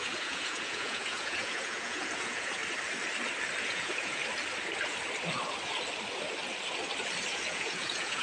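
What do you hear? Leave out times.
Rain-swollen stream with a strong current, rushing and breaking against a bamboo footbridge: a steady, even rush of water.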